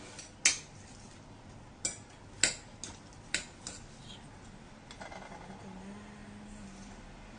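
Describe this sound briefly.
A metal spoon clinking and tapping against a ceramic bowl several times as pickled chicken feet salad is tossed in it.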